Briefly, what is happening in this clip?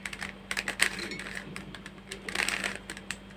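A plastic 3x3 Rubik's cube being twisted by hand: irregular bursts of quick clicking and clacking as its layers turn, with short pauses between runs of moves. A faint steady hum runs underneath.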